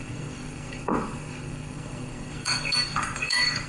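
A spoon stirring a drink in a glass and clinking against its sides: a quick run of sharp, ringing clinks in the second half. About a second in there is one dull knock.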